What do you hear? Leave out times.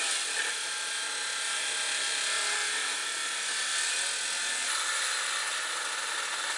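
Wood being worked by hand, a steady sawing and rubbing noise that changes abruptly a few times.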